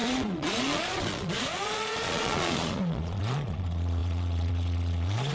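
A formula offroad race car's engine revving hard in quick swoops up and down, over a rushing noise, for about three seconds. It then drops to a low steady rumble and climbs again near the end.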